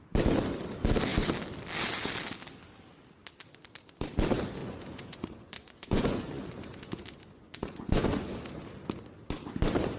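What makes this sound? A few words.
fireworks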